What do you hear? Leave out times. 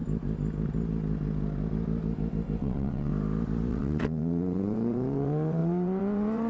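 Motorcycle engine under way: a steady engine note.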